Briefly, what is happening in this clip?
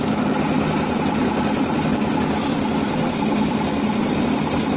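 Small stationary single-cylinder diesel engine running steadily under load, belt-driving a concrete mixer's drum.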